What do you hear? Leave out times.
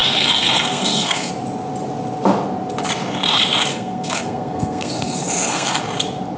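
Steel surgical instruments clicking and a bone rongeur biting through nasal bone as the nasal cavity is opened, with a few bursts of suction hissing and slurping in the wound. A faint steady tone runs underneath.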